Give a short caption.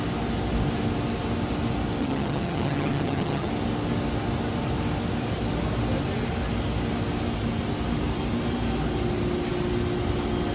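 Steady hum of machinery in a machine shop.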